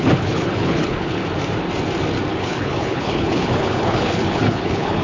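Steady road noise inside a car driving on a wet highway: tyre hiss from the wet road surface over the engine's drone.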